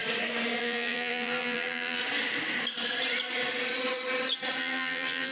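Continuous din of spectators talking and shouting during a basketball game, with a basketball bouncing on the court floor and a few sharp knocks.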